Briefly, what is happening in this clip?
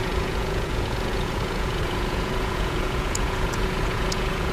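Steady blizzard wind rumbling on the microphone.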